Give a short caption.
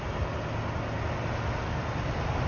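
Heavy diesel earthmoving machinery running steadily.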